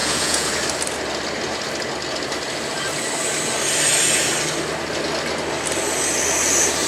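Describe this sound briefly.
Class 09 diesel shunter's English Electric six-cylinder engine running steadily as it slowly hauls a steam locomotive along yard track, with spells of hissing.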